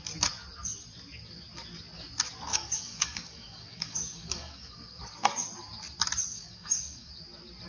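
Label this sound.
monkey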